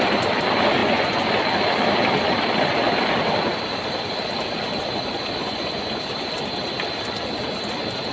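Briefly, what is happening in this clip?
Heavy rain falling on a plastic tarp shelter: a dense, steady hiss of drops hitting the sheet.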